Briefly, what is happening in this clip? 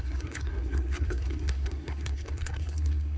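Water being poured out, with a steady low rumble underneath.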